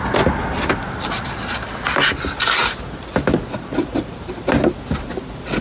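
Scattered light knocks, taps and rubbing of thin wooden rack pieces as a shelf with round holes is worked into the slotted side panel. About seven short knocks, the loudest about two and three seconds in.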